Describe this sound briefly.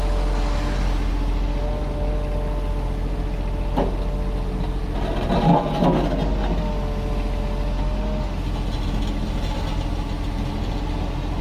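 Kubota mini excavator working, its diesel engine running steadily under load with tones that shift in pitch as the machine moves.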